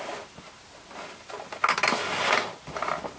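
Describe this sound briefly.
A black hard plastic carrying case being handled and opened: sharp clicks of its plastic latches and short scrapes and rattles of plastic.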